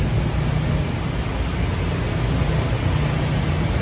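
Steady low engine rumble of a small boat under way, mixed with a hiss of wind and choppy water.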